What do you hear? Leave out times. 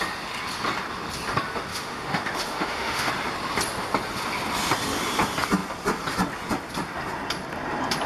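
GWR 28xx class 2-8-0 steam locomotive moving slowly.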